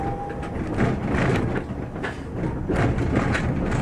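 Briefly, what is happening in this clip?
Electric tram heard from the driver's cab: the traction motor whine rises in pitch as it accelerates.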